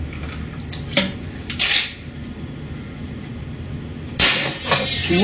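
APS CAM870 CO2 pump-action airsoft shotgun: a faint click and a short mechanical rattle of the gun being handled and cycled, then one loud, sharp shot of a 0.68-cal rubber round about four seconds in, followed by a smaller click.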